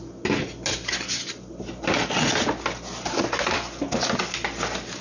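Handling noise as small items are put away and picked up: irregular rustling and crinkling, like paper or packaging, with light clicks and knocks.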